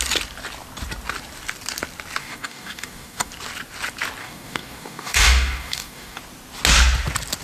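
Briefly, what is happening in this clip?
Hatchet chopping into firewood on a chopping log.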